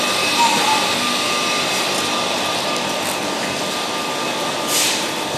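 Steady mechanical hum and whir of a stationary double-deck TGV's ventilation and cooling equipment, with faint steady tones in it. A short hiss comes about four and a half seconds in.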